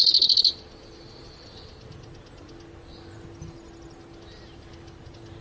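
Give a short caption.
An insect trilling.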